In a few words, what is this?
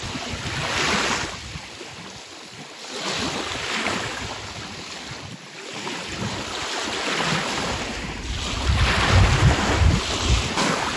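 sea waves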